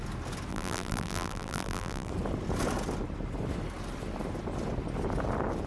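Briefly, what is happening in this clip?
Off-road pickup truck driving over desert sand.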